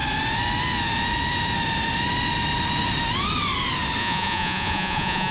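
GEPRC CineLog35 FPV drone's motors and ducted propellers whining in flight at a steady pitch, which rises briefly about three and a half seconds in, over a low rushing noise.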